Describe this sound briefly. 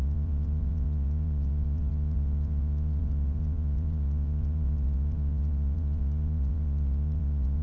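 Hotpoint Aquarius washing machine giving off one steady, unchanging low hum while its drum is at rest during the hand-wash soak.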